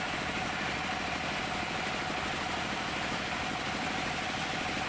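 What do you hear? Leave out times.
Band sawmill running steadily while its blade saws a teak log, a constant machine hum with a whining tone.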